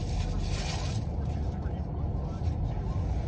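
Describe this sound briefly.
Steady low rumble of a car's engine idling, heard inside the closed cabin. Over it come light rustling and handling noises.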